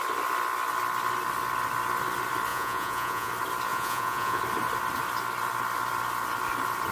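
Aquarium pump running with a steady hum, and water bubbling.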